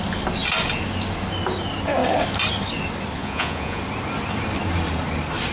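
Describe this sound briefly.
Clicks and light clinks of tableware and packaging being handled on a table.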